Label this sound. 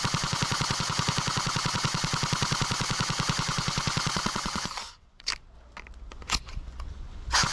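airsoft gun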